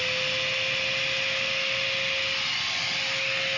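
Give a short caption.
Electric angle grinder with a polishing disc running continuously against a motorcycle's steel exhaust pipe. The motor gives a steady whine over a rubbing hiss.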